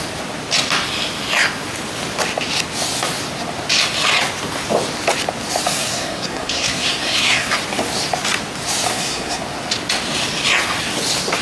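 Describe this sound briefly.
Pages of a large photo book being turned and smoothed by hand: paper rustling and swishing.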